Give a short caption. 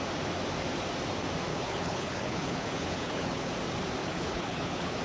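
Steady, even rushing noise of a large terminal hall's ambience, with no distinct events standing out.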